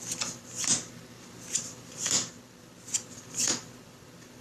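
Playing cards handled in the hands and slid over one another, giving about six short snaps and swishes.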